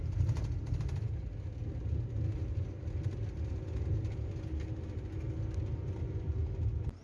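Low, steady rumble of a vehicle driving on an unpaved dirt road, heard from inside the cab, with a cluster of knocks from bumps about half a second in. It stops suddenly near the end.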